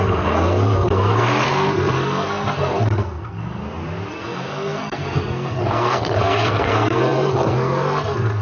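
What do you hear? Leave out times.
Pickup truck doing a burnout.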